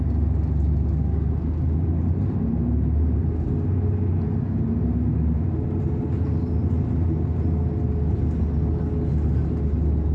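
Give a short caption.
A bus under way, heard from on board: a steady, loud low rumble of engine and road, with a faint whine that slowly rises and falls in pitch as the bus speeds up and slows.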